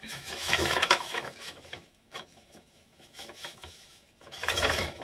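Rustling and light clicks of makeup packaging being handled and rummaged through in a box, in two spells with a near-quiet pause between them.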